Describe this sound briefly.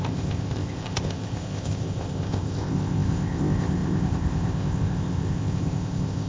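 Passenger van's engine running with a steady low hum, heard from inside the passenger cabin.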